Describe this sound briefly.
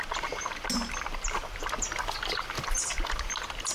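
High, rapid bird chirping over a soft outdoor hiss, with light rustling and scraping as loose sand is poured and smoothed on a clay slide.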